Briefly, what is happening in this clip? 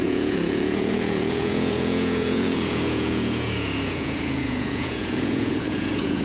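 KTM 1290 Super Adventure R's V-twin engine, fitted with a Wings aftermarket exhaust, pulling up a rough, rocky track, its revs rising and falling as the throttle is worked.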